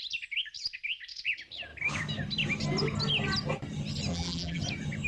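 A chorus of small birds chirping and twittering in quick, overlapping calls. About two seconds in, a low steady background hum joins them.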